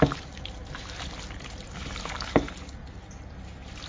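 Wet squelching of raw chicken wings being kneaded by a gloved hand in an oily barbecue-sauce marinade, with two sharp wet smacks, one just after the start and one about two and a half seconds in.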